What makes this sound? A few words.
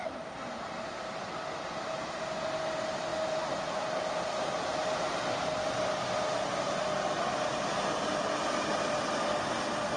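electric locomotive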